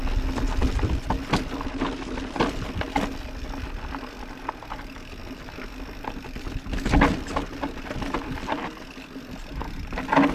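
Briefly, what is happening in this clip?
Mountain bike rolling slowly down a rough dirt trail: tyres on dirt, with irregular knocks and rattles from the bike over roots and rocks and a low rumble on the camera.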